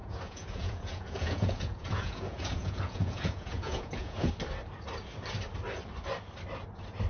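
Dogs lunging at and gripping a bite sleeve: dog noises mixed with irregular scuffs and knocks.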